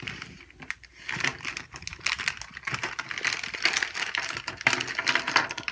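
Clear plastic zip bag crinkling while makeup pencils, brushes and tubes click and clatter against a wooden tabletop as they are handled and tipped out, a dense run of small irregular clicks and rustles.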